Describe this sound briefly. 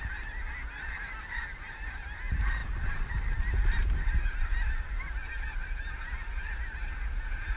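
A large flock of geese honking overhead in a continuous, overlapping chorus.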